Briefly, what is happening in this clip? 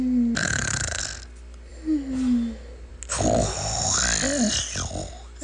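Exaggerated comic snoring.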